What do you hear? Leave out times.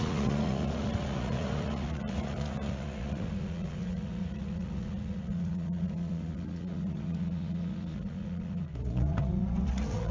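Jeep Wrangler YJ engine revving up and held at high revs while it churns through deep snow with its wheels spinning and throwing snow.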